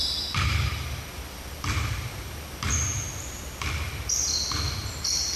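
Basketball bouncing on a hardwood gym floor as it is dribbled, with thuds roughly once a second. Short high squeaks of sneakers on the hardwood come in between, more of them near the end.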